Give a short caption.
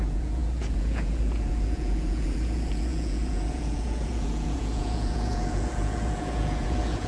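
Scania R420 truck's inline-six diesel engine idling steadily, a low, even rumble with a thin steady whine above it.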